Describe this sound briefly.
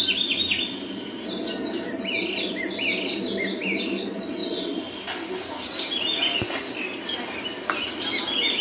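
A chorus of wild birds, many calling at once: quick high chirps and trills overlapping throughout.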